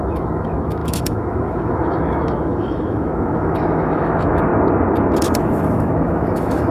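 Jet airliner on approach: a steady rushing engine drone with a low hum, growing slowly louder as the plane comes closer.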